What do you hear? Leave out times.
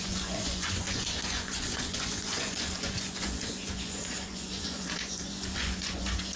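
Dog moving about in a wire crate: irregular scratches and taps of claws on the crate floor and bedding, over a steady low hum.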